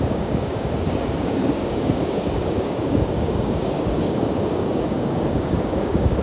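Ocean surf breaking and washing steadily on a sandy beach, with wind buffeting the microphone.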